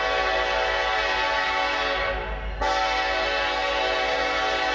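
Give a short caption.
Diesel locomotive air horns sounding long, nearly unbroken chords over the rumble of the engines and wheels on the rails.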